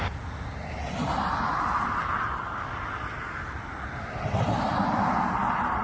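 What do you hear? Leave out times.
Airliner engines running loud and steady close by.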